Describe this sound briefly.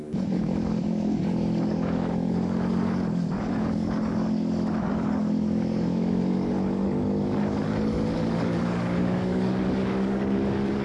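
Homemade go-kart's engine running as it is driven, heard from the driver's seat, its pitch rising and falling slowly as it speeds up and eases off.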